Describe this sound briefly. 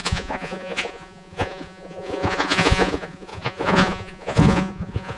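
Aluminium rice-cooker pot and its glass lid clinking and knocking as they are handled and set down on a kitchen counter: a string of separate knocks.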